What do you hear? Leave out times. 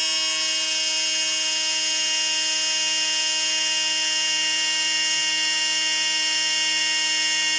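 Hudy comm lathe's small electric drive motor spinning a Tokyo Marui airsoft motor armature at speed, a steady high whine with a few slight shifts in tone. Its cutting tool is truing up the worn copper commutator.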